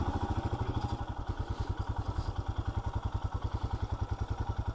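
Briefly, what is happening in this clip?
Royal Enfield Himalayan's single-cylinder engine running at low revs on a slow roll.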